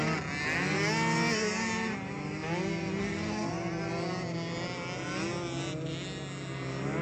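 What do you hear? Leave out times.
Several motocross race engines revving, overlapping, their pitch climbing and falling as they accelerate and shift.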